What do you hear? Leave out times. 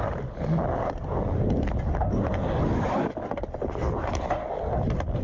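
Ice hockey skates carving and scraping on outdoor rink ice, with frequent sharp clicks of a hockey stick striking pucks.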